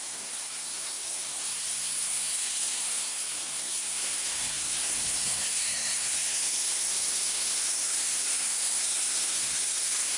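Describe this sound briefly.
Small mountain waterfall splashing down over rocks.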